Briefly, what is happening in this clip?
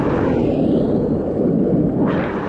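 Whitewater rapids rushing, a loud and steady noisy roar with wind buffeting the microphone.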